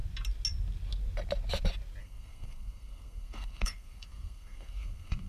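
Light clicks, clinks and knocks of hands working a caught fish and its hook and line over a plastic fish basket, with one sharp knock about four seconds in, over a low steady rumble.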